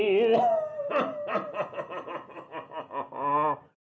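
A man's voice holding the tail of a long, wavering word, then breaking into laughter: a quick run of about a dozen short ha's ending in a longer last one. It cuts off suddenly near the end.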